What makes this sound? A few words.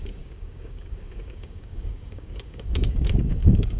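hand tools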